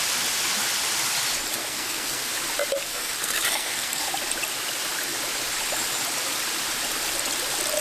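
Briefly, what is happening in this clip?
Mountain stream flowing steadily, an even wash of running water.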